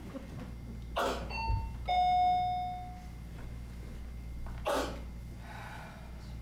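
Two-note door chime: a short higher ding, then a lower, longer dong that fades out. A short burst of noise comes just before the chime, and another about three seconds later.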